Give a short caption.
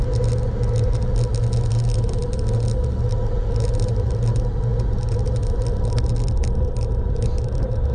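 Steady low rumble of wind and road noise from a moving vehicle on the road, with a faint constant hum and no change in pace.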